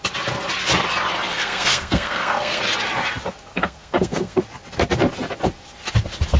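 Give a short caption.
Hands-on work at a van's sheet-metal wall: many sharp knocks, clicks and scrapes of boards being handled and pressed into place.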